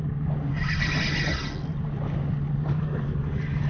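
Boat engine running at a steady idle, a constant low hum, with a short hiss about a second in.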